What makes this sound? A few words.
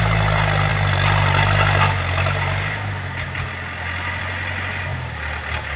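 tractor engine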